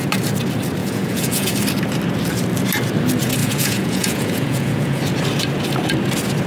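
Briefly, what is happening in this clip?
Small metallic clicks and clinks as gloved hands work the throttle linkage and spring loose from a Briggs & Stratton engine's carburetor.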